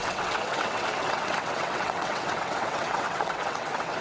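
A crowd clapping, a steady dense patter of many hands held at an even level.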